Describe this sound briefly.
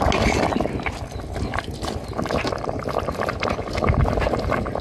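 A pot of broth bubbling at the boil, with scattered knocks and clinks of the pot and utensils.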